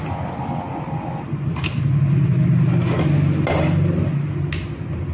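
Metal clinks and knocks on a stainless steel pot as chicken feet are dropped in and a slotted metal ladle is handled in it: four short knocks, the loudest about three and a half seconds in. A low hum sits underneath, swelling through the middle.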